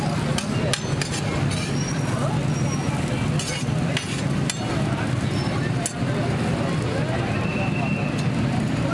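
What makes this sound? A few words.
spatula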